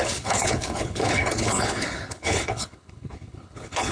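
Metal clinks, knocks and scraping as a motorcycle's rear wheel is worked by hand off its drum-brake hub. Several clinks come close together in the first couple of seconds, then a short lull, then a couple more knocks near the end.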